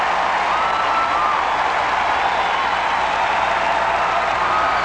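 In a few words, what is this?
crowd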